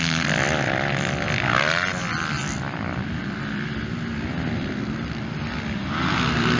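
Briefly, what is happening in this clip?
Motocross bike engines revving hard as riders race around the dirt track, the pitch rising and falling with throttle and gear changes, at times several bikes at once.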